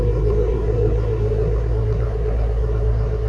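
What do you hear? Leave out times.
Subaru Legacy BP5 GT Spec-B's turbocharged 2.0-litre flat-four idling steadily at the tailpipes, through a standard exhaust with an HKS downpipe.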